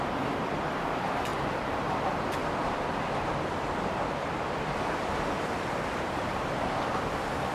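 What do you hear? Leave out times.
Steady city traffic noise, with cars passing on an elevated expressway and the streets below.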